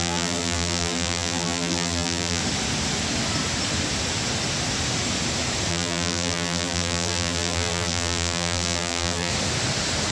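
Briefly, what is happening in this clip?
Waterfall rushing: a loud, steady wash of falling water that does not change.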